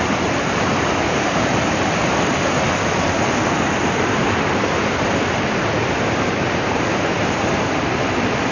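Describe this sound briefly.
Swollen, muddy creek rushing steadily over rocks and a small cascade, a continuous even roar of water.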